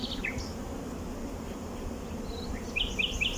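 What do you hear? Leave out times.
Honeybee colony humming steadily around an open hive while a brood frame is held out of it. A small bird chirps over it: a couple of short falling chirps.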